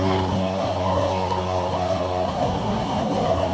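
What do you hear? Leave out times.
Steady rush of flowing river water, with a steady low hum underneath.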